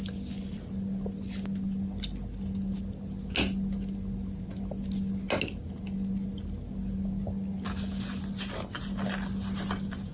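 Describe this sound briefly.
Stainless knife and fork cutting a grilled salmon fillet on a ceramic plate: three sharp clinks of metal on the plate.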